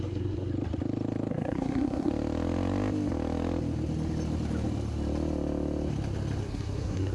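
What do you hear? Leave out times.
Honda CRF250X dirt bike's single-cylinder four-stroke engine running close up as it is ridden along a gravel trail, its note rising and falling several times with the throttle.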